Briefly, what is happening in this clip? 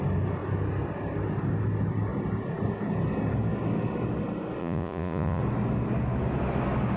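A motorcycle engine running steadily while riding, with the hum and road rumble of the many motorcycles around it in slow, dense traffic.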